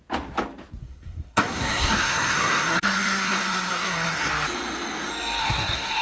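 Electric countertop blender (juicer-blender) blending yogurt with water. A few clicks as the jug is handled, then the motor starts suddenly about one and a half seconds in with a rising whir and runs steadily with a whine.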